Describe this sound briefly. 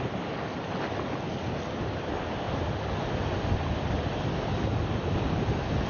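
Jet airliner engines heard as a steady, loud roar, with wind buffeting the microphone.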